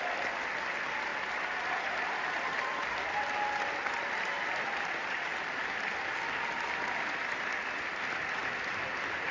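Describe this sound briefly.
A large audience applauding steadily, with a few voices calling out faintly over the clapping.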